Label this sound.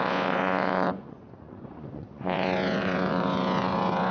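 ship horn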